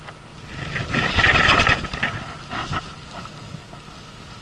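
Baitcasting reel working against a large red sea bream: a burst of rapid clicking about one and a half seconds in, lasting about a second, then quieter.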